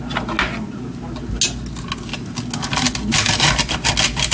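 Kitchen knife chopping celery stalks on a glass cutting board: a couple of single knocks, then a quick run of sharp chopping taps over the last second and a half.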